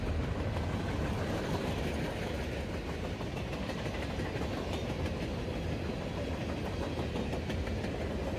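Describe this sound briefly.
Freight train cars rolling past at close range, gondolas giving way to tank cars: a steady rumble of steel wheels on rail with a continuous clickety-clack.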